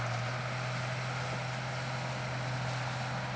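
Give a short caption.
Heavy diesel engine of earthmoving machinery running steadily.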